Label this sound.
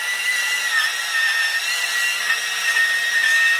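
angle grinder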